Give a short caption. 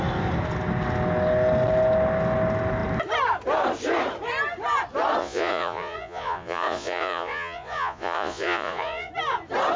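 Road and engine noise heard from inside a moving car.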